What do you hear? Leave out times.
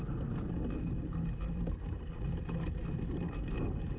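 Pedal go-kart rolling over rough, dry grass: a steady, noisy rattle and rumble of its wheels and frame, picked up by a camera mounted on the kart.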